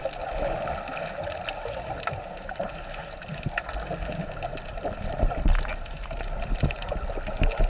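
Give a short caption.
Underwater sound recorded beneath the surface: a muffled rush of water and bubbling, broken by irregular dull thumps.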